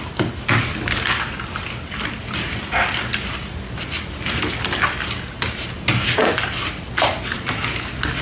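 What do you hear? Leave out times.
Blue glue-and-liquid-starch slime being kneaded by hand in a bowl: irregular soft squishes and small clicks.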